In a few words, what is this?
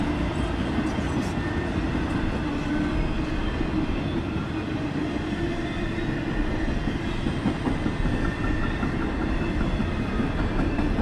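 train horn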